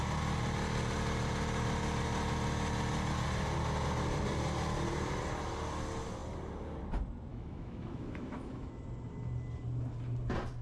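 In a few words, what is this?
air compressor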